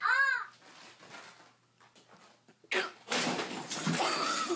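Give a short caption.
Bursts of people laughing.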